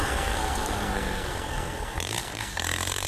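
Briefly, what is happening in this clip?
Motorcycle engine with a gutted (de-baffled) muffler, heard from the rider's seat, revving up and easing off several times as the bike accelerates and slows. Wind rushes over the microphone underneath.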